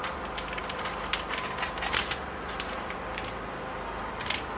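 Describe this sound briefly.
Scattered sharp clicks and crackles of stiff plastic window film being handled and tucked into the window frame's rubber seal, over a steady background hum.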